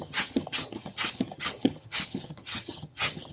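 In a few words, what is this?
air blower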